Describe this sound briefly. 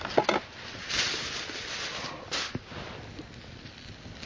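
Small wood campfire crackling with sharp pops here and there, over a steady sizzle of potatoes and onions frying in a skillet.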